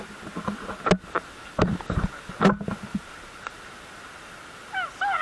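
A few sharp knocks and bumps right at the microphone in the first half. Near the end comes a burst of high, sliding whoops from an excited boy's voice.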